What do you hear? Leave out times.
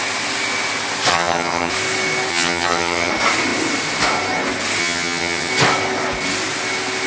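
Carpet-extraction machine's suction running steadily through the floor wand, with a steady hum and a high whine, broken by repeated short louder surges as the wand is worked across the carpet in strokes.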